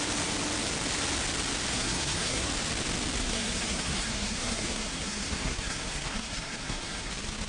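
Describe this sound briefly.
Car at speed on a race circuit.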